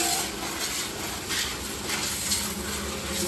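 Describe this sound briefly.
High-pressure washer spraying water onto the underside of a raised car: a hiss that swells and fades as the jet moves, over a steady low hum.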